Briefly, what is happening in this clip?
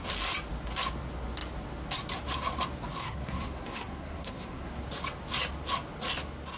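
Brush strokes rubbing and scrubbing across a painting surface.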